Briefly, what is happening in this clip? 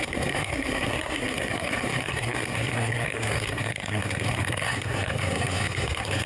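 Engine of an off-road vehicle running steadily under way on a gravel trail, its low note changing a few times, under a constant rushing noise.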